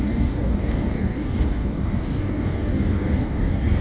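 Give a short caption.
Steady low rumble of outdoor city ambience.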